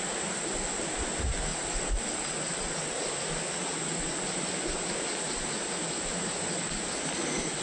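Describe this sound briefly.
Steady high-pitched drone of a summer insect chorus.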